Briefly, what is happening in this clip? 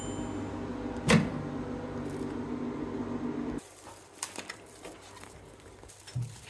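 Iris Ohyama dial-timer microwave oven running with a steady hum.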